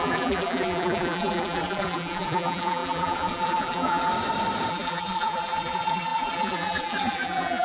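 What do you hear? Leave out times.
Berlin S-Bahn electric train, its motor whine rising in pitch as a train gathers speed.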